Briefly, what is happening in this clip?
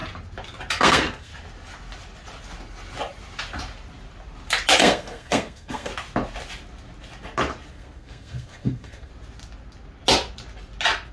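Utility knife slitting open a plant pot and the pot being worked off the plant's root ball: scattered cracks, scrapes and clicks, with about half a dozen sharp, louder knocks spread through.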